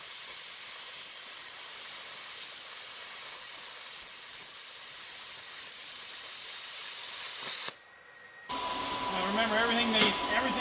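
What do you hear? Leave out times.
Thermal Dynamics Cutmaster 60i X plasma cutter cutting through 1-inch steel plate.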